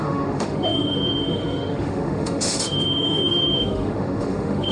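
A tram's door-open warning tone beeps: a single high steady beep about a second long, repeating roughly every two seconds, over the steady hum of the stationary tram. A short hiss of air comes about two and a half seconds in.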